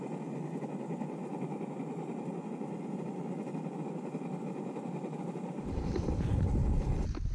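Steady rushing of wind and sea; about five seconds in, wind starts buffeting the microphone with a low rumble.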